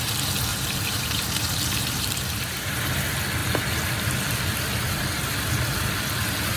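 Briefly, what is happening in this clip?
Ground-beef patties sizzling steadily as they fry in oil in a nonstick frying pan.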